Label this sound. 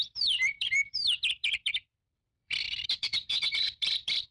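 thrush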